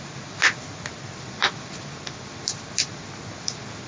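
About five small, sharp clicks at irregular intervals from fidgeting hands, in an otherwise near-silent room.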